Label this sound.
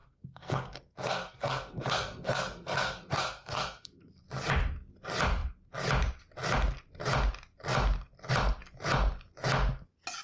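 knife chopping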